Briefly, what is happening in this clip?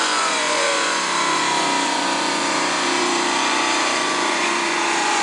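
HireTech HT8-1 drum floor sander's brushed motor spinning up in a rising whine and running steady at its 3200 RPM setting.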